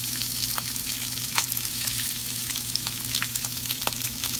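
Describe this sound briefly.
Bacon frying in a pan: a steady sizzle of hot fat with frequent crackles and pops.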